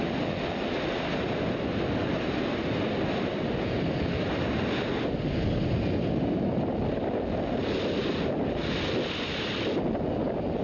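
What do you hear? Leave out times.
Loud rushing wind buffeting the microphone over a low aircraft engine drone, starting abruptly and running steadily, with brief surges in the wind noise.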